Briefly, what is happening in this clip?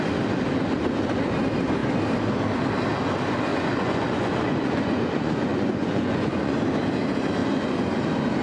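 Double-stack intermodal freight train's container-laden well cars rolling past: a steady rumble and clatter of steel wheels on the rails, with a few faint, brief high wheel squeals.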